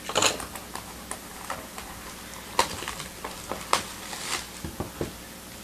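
Trading-card packs and cards being handled and opened by hand: faint rustling with scattered small clicks, a few of them sharper.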